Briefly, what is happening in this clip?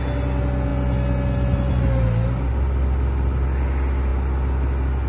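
Komatsu PW130ES wheeled excavator's diesel engine running, with a hydraulic whine that rises and settles several times as the machine is worked.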